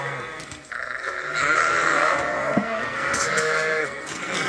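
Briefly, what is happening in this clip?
A flock of sheep bleating over and over at feeding time, many overlapping calls.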